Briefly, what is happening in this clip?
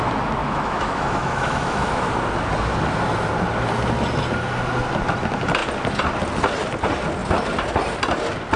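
Vehicles running close by: a loud steady rumble.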